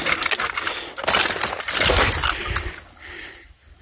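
Footsteps and rustling on a log bridge through brush, with light metallic jingling and clicks of hiking gear. It goes much quieter after about three seconds.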